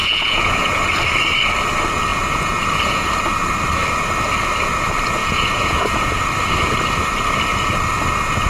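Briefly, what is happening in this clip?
Sea water lapping and sloshing at the surface.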